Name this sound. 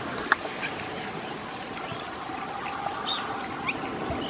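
outdoor ambience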